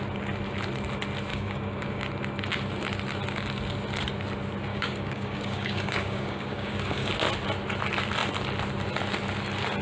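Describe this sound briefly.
Plastic courier mailer being cut open and torn by hand, crinkling and crackling with scattered sharp clicks, as a bubble-wrapped package is pulled out.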